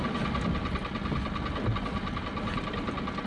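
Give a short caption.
Small boat's outboard motor idling steadily while a pot rope is hauled in by hand.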